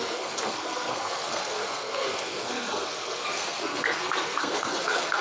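Steady background hubbub of a sports hall with spectators. About two-thirds of the way in, a rapid run of about eight short, high pips, roughly five a second.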